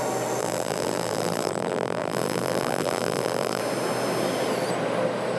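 Steady mechanical whirring and hiss from radio-controlled model machinery running, with a thin high whine that shifts pitch about two seconds in and again near the end.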